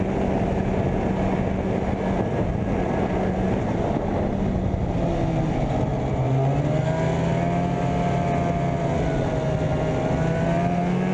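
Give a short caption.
Arctic Cat Jag 440 snowmobile's two-stroke engine running steadily under throttle.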